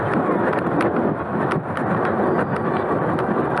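Fat tyres of a Super73 S2 e-bike rolling through soft beach sand, a steady rushing noise mixed with wind on the microphone.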